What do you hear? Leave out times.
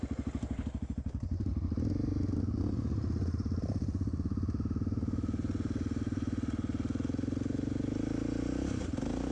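ATV engine running up close while the quad is ridden along a gravel track. The engine note shifts several times with the throttle and dips briefly.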